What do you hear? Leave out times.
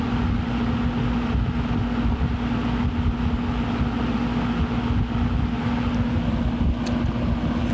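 Vintage Eskimo model 2020 20-inch box fan running: a steady rush of air with a constant motor hum.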